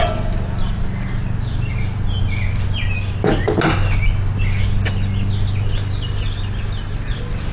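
Small birds chirping, over a steady low hum, with two sharp clicks close together about three and a half seconds in.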